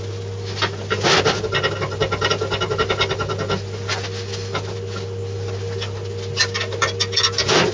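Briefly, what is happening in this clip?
Steel parts of a drill vise being handled and fitted: scattered metal clicks, knocks and scrapes.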